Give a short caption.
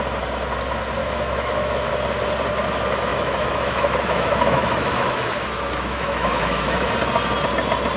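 Heavy diesel earthmoving machinery running steadily under work, a continuous engine drone with a few short dips in level.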